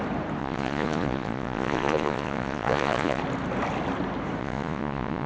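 Water swishing around a person's legs as they wade through a shallow river: a steady rush of noise with a couple of louder swishes.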